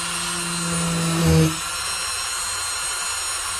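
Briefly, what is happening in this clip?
Handheld rotary tool with a small drill bit running at speed as it drills a jump-ring hole through a baked polymer clay pendant: a steady high whine.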